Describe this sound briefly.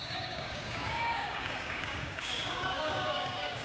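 Youth basketball game in a gymnasium: a basketball bouncing on the hardwood court amid voices of players and spectators, echoing in the large hall.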